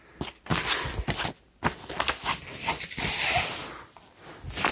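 Handling noise: a paper booklet rustling and hands rubbing over a fabric mattress cover in short irregular scrapes and clicks, with one louder scrape near the end.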